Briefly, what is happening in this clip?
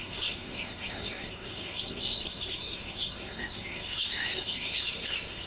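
European goldfinch singing: a rapid, high twittering of many short notes in long bursts with brief pauses, among other birdsong.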